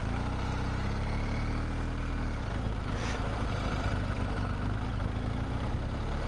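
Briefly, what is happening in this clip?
BMW R1200 GS Adventure's flat-twin engine at road speed, the bike cruising on a steady note.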